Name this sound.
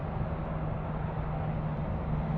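engine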